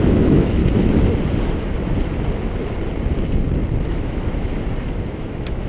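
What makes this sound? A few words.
mountain bike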